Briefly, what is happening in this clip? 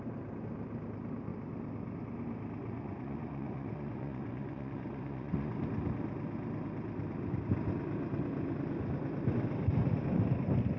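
Diesel tractor engine running steadily, driving a belt-driven irrigation water pump.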